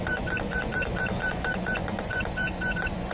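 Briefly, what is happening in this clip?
OTC Genesys EVO scan tool beeping with each keypress while scrolling its data list.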